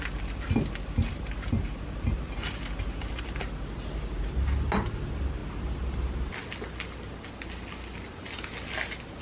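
Soft taps of cherry tomatoes being set on a glass plate, then a sharper clink about four and a half seconds in. Near the end, the burger's paper wrapper rustles as it is handled.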